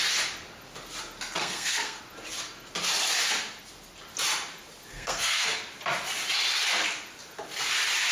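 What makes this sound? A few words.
plastering trowel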